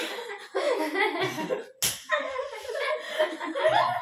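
Several young people laughing and giggling together, with a single sharp click about two seconds in.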